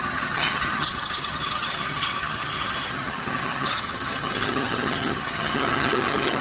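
Wood lathe running while a hand-held chisel cuts into the spinning wooden tray: a scraping, hissing cut that comes and goes in strokes over the steady hum of the lathe.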